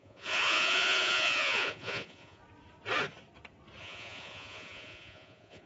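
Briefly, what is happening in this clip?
Power drill with a hex socket driving a bolt into concrete.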